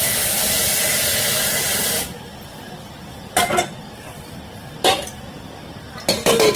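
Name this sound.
pot and lid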